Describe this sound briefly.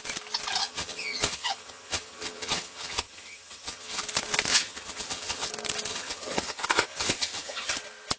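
Thin steel coil spring from a tape measure clattering and scraping on a concrete floor as it is pulled out straight, a quick irregular run of light metallic clicks and taps.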